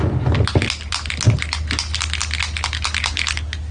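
Paint dropper bottle of Scale 75 Necro Gold being shaken hard: a fast, rattling run of clicks that stops shortly before the end.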